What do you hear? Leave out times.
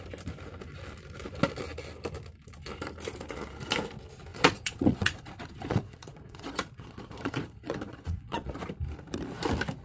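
Cardboard box and clear plastic packaging being handled and opened by hand: scattered crinkling, tearing and tapping clicks of card and plastic.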